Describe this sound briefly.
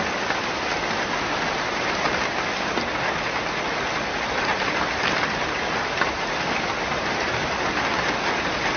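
Heavy rain pouring steadily, as a dense hiss.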